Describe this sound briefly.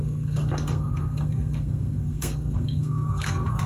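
Irregular light clicks and taps, scattered and uneven.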